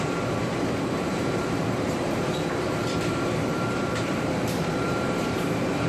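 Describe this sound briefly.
Open two-roll rubber mill running while a sheet of tyre rubber compound is worked on its turning rolls: a loud, steady machine rumble with a few faint steady whining tones.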